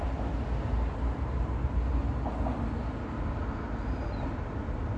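Wind buffeting a phone's microphone: a low, fluctuating rumble.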